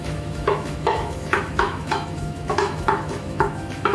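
A utensil scraping and knocking against a ceramic plate, about two or three short clinks a second, as flaked tuna with pechay is pushed off the plate into a frying pan.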